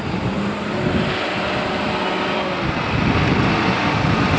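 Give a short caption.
Wind buffeting the microphone, with the diesel engine of a heavy construction vehicle driving past close by.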